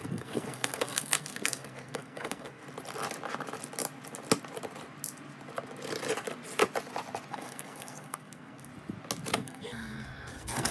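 Utility knife slicing through packing tape and cardboard on a shipping box, a run of short scratching cuts and clicks. Near the end the cardboard flaps are pulled open with a louder rustle.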